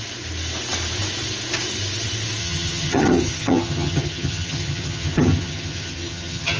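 Butter sizzling in a pot of sautéing lobster tails and baby potatoes, a steady frying hiss. A few short knocks from the pot or utensils come about halfway through, the sharpest a little after that.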